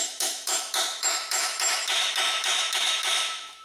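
Hammer blows driving an undersized 7/16 socket onto a corroded, rounded exhaust-manifold nut on a Ford 5.4 Triton engine, about four sharp ringing metal strikes a second, stopping shortly before the end.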